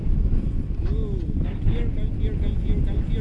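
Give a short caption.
Wind rushing and buffeting over an action-camera microphone during a tandem paraglider flight.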